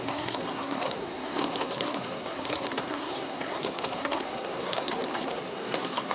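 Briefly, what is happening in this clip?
A rapid, irregular run of light clicks and taps over a faint background.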